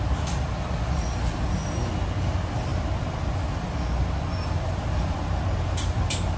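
Metro-North passenger train running on the rails, a steady low rumble. A few short sharp ticks come through, two in quick succession near the end.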